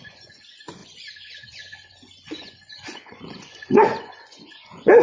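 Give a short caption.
Rottweiler barking.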